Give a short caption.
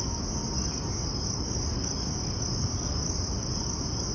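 Steady chorus of insects, a constant high-pitched buzz, over a steady low rumble.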